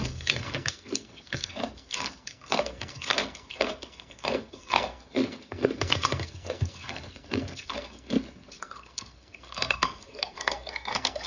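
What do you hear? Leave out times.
Thin ice cubes being crunched between the teeth and clinking against each other in a glass bowl as they are picked out by hand: a fast, unbroken run of sharp cracks and clinks.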